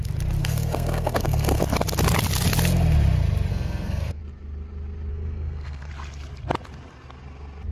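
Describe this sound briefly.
A car tyre rolling slowly over gritty asphalt with a steady low rumble while packaging is crushed under it.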